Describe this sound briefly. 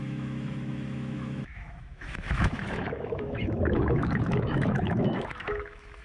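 Dive boat's engine running steadily.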